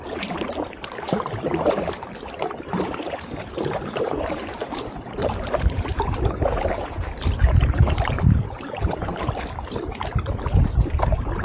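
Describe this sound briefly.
Canoe paddles dipping and pulling through calm river water beside an inflatable canoe, with irregular splashing and dripping from the blades.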